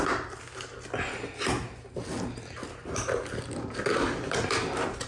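A long, shrink-wrapped cardboard box being handled and moved on a wooden tabletop: scattered knocks, taps and scraping with some rustle, the loudest knock a little past the middle.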